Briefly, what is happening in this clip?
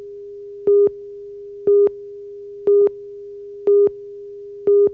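Countdown leader's test tone.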